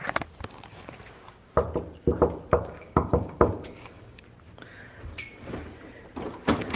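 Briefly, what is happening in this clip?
Knuckles rapping on a hotel room door.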